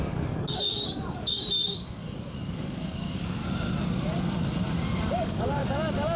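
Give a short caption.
Motorcycle engines running.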